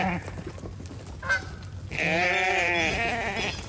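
Sheep bleating: the end of one bleat at the start, then a long, wavering bleat from about two seconds in.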